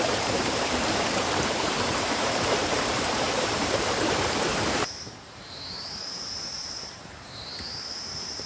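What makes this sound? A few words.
stream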